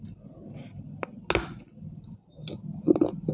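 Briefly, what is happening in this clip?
Close-up chewing of crunchy food picked up by a clip-on mic.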